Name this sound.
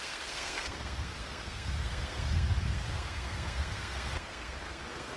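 ambient noise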